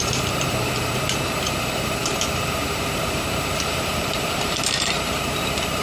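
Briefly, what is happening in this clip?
Scattered light clicks and clinks of climbing hardware, carabiners and quickdraws on a climber's harness rack.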